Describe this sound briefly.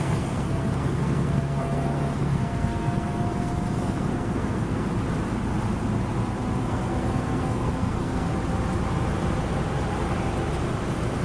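Interior ride noise of a 2010 NABI 40-SFW transit bus cruising on a highway, heard from the rear seats: its Cummins ISL9 diesel engine running steadily under road and tyre noise. Faint whining tones rise slowly in pitch several times.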